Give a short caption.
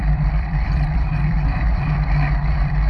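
Steady wind rush buffeting the microphone of a camera on a road bike's handlebars while riding along a paved trail, with the hum of the tyres on asphalt underneath.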